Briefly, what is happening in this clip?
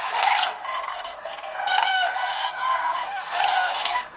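A flock of common cranes calling.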